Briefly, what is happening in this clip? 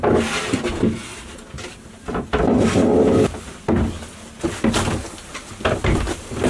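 Irregular knocks, thuds and clatter of groceries being carried into a small wooden boat cabin and unpacked: bags set down and cans and packets placed on the table.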